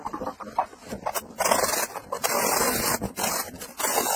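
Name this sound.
paint roller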